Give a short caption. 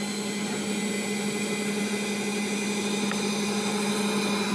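Whine of the twin 70 mm ten-blade electric ducted fans on an RC CRJ 700 model jet taxiing.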